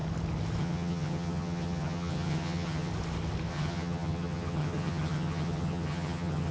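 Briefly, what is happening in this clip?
A sailboat's auxiliary engine running steadily under motor, a constant low hum, with water washing along the hull and wind on the microphone.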